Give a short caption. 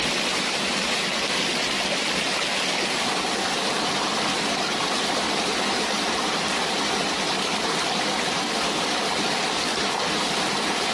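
Rocky jungle stream and small cascades, water rushing steadily over stones.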